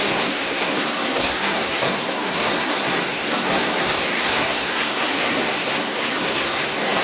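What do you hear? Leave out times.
UPVC pipe grinder, a 3-phase 20 HP plastic granulator, running and chewing up pipe pieces: a loud, unbroken din of cracking and rattling as the rotor shatters the plastic.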